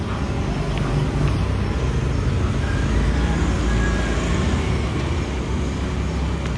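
Steady low rumble of road traffic, with a short hiss near the end.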